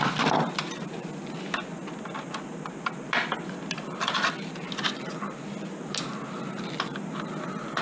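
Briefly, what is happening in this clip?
Screwdriver work and plastic parts clicking and knocking as an LCD projector is taken apart.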